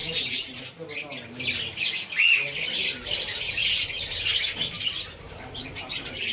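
A flock of budgerigars chattering: a dense, unbroken stream of chirps and warbles.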